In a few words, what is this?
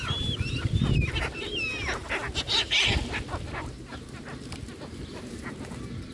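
birds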